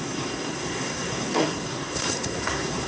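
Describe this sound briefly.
Metal spoon stirring chicken curry masala in an aluminium pressure cooker: about six sharp scrapes and knocks against the pot at irregular intervals.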